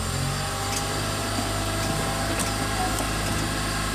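Small sailing catamaran's engine running steadily as the boat motors away from the quay, heard from on board, with a light click about two and a half seconds in.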